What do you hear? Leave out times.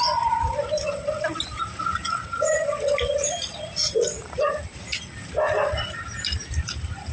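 Birds calling, a scatter of short chirps and whistles, over sharp wet mouth clicks and chewing from people eating rice and fish curry by hand.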